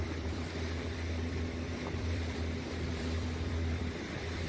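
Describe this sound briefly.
Boat engine running steadily with a low hum, under heavy wind buffeting on the microphone and the wash of rough sea.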